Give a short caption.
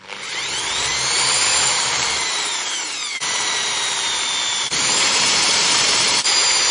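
Corded Ryobi electric drill with a 4 mm bit drilling off the rivet heads of a windscreen washer pump held in a vise.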